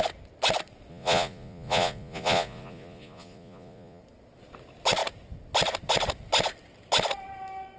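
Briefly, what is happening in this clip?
Airsoft electric rifle (AEG) firing.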